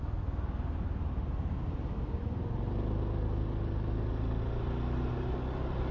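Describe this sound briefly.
Honda Super Cub C125's single-cylinder engine running along with wind noise.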